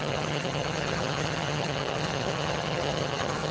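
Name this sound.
truck engine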